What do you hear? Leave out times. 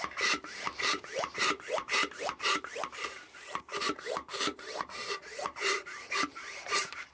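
Hand blow-out pump being worked in quick strokes to blast dust out of a hole drilled in concrete, cleaning it for a chemical-resin rebar anchor.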